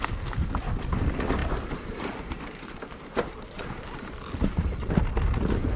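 Mountain bike riding over a rough woodland trail: tyre and wind rumble with scattered knocks and rattles from the bike over bumps. The rumble eases in the middle and builds again near the end.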